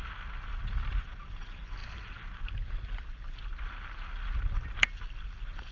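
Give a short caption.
Wind buffeting the action camera's microphone, with water splashing and lapping as a kayak paddle dips in strokes beside an inflatable kayak.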